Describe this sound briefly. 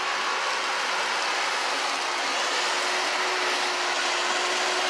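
John Deere tractor with a wide rotary cutter behind it, running steadily: an even rushing noise with a faint steady hum.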